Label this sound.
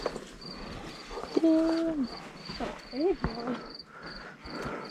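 cricket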